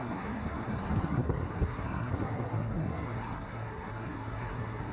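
Wind rumbling on the microphone over a steady outdoor hiss, with a few heavier gusts about a second in.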